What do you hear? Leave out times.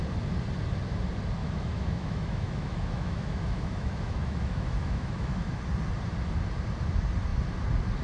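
Wind buffeting the microphone outdoors.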